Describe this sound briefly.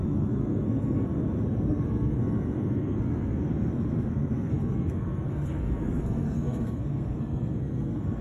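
Cabin noise of a Boeing 737 MAX 8 climbing after takeoff, heard from a window seat beside the wing engine. The CFM LEAP-1B engines and the airflow make a steady, loud, deep rush.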